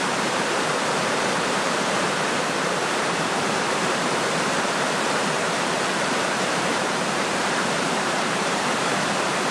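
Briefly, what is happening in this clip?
Creek water cascading over a series of low stepped rock ledges: a steady, unbroken rush of falling and churning water.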